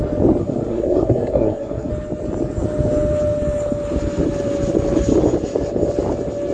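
Radio-controlled F-86 Sabre model jet flying overhead: a steady whine from its motor that drifts slightly lower in pitch and drops away near the end, over the rumble of wind on the microphone.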